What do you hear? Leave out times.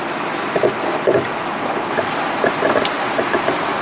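Shallow tank water splashing and sloshing in short, irregular bursts as the intake pipe of a kerosene-pump siphon is worked along the bottom to suck up fish droppings, over a steady hiss.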